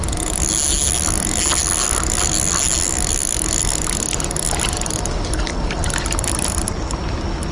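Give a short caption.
Ultralight spinning reel in use.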